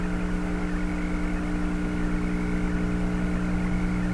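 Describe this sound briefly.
Open air-to-ground radio channel between transmissions: a steady hum of several held tones under an even hiss.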